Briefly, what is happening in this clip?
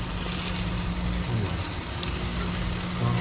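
Chicken sizzling on the hot grates of a gas grill as it is brushed with barbecue sauce: a steady, crackling hiss over a low steady hum.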